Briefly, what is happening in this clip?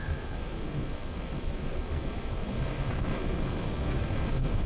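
A loud, steady rushing hiss runs throughout. Through it a black woodpecker calls.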